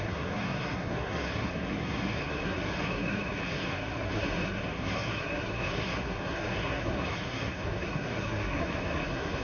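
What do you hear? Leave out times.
Large Liebherr R974 crawler excavator's diesel engine running steadily under digging and swinging load.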